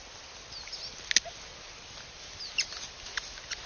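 A knife slicing thin pieces off a birch polypore mushroom: a few short crisp cuts, the loudest just over a second in.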